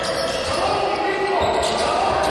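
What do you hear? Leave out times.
Live game sound of a youth basketball match in a gym hall: the ball bouncing on the wooden floor, mixed with indistinct shouts from players and spectators echoing in the hall.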